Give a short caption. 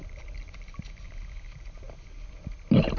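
Underwater ambience heard through a diver's camera housing: a steady low rumble with scattered faint clicks.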